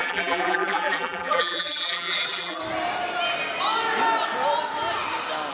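Several people talking and calling out over one another in a gym hall. A brief high-pitched sound about two seconds in.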